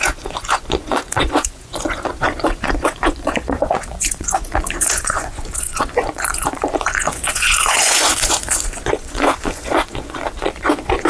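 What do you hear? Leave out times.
Close-up eating sounds of sugar-coated fried glutinous-rice cream cheese balls.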